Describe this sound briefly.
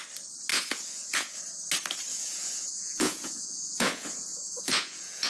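Repeated sharp whacks of a thin rod striking a piece of cardboard box.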